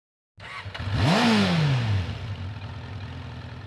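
A single engine rev starting about half a second in. The pitch climbs for under a second, then falls back over the next second while the sound slowly fades.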